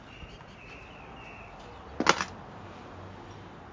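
A basin set down on a concrete slab, a short clatter with two or three quick knocks about two seconds in, over faint high chirps.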